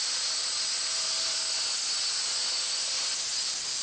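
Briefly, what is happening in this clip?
INGCO angle grinder running loud under load, grinding a workpiece: a steady high whine with harsh grinding hiss that swells and eases several times as the disc's contact changes.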